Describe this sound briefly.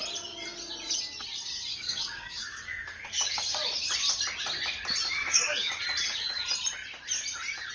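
Caged lovebirds singing over one another in long, rapid, high-pitched chattering trills and squawks.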